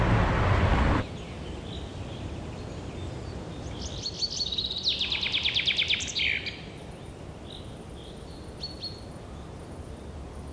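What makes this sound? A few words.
songbird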